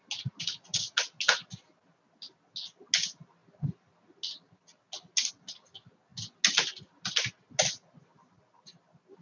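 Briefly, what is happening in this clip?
Typing on a computer keyboard.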